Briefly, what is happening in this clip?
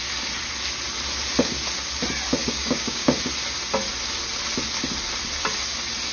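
Tuna and onions frying in a non-stick pan with a steady sizzle, while a wooden spoon stirs and scrapes the mixture, giving scattered knocks against the pan.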